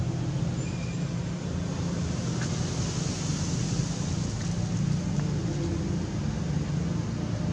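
Steady low hum of distant engine noise, like road traffic.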